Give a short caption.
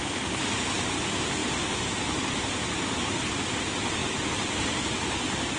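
Paddy thresher running steadily while straw is fed into it: a constant loud rushing noise over a steady, pulsing machine hum.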